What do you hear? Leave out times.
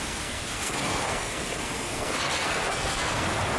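Thunderstorm at sea: a steady rush of wind and waves, broken by a series of surging wave crashes and low rumbles of thunder.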